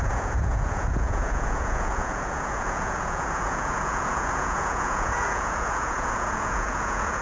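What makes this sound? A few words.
wind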